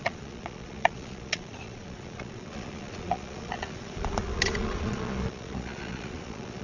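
Small sharp clicks of a screwdriver and tiny screws against a computer board and its metal case, then a small electric screwdriver's motor running steadily for just over a second, about four seconds in.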